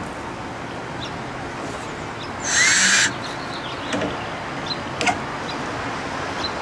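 A power drill run in one short half-second burst about two and a half seconds in, followed by a few light clicks of work on the coop parts.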